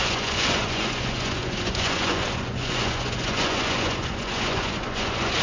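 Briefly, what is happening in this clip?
Torrential rain and strong wind gusts pelting a parked car, heard from inside the cabin, surging and easing in waves.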